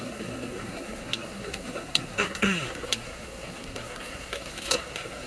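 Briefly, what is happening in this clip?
Car cabin noise while driving: a steady low engine and road hum.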